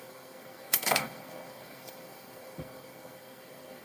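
A sharp click and a brief crisp rustle about a second in, from hands working a small paper model part, then a soft thump near the end, over a faint steady hum.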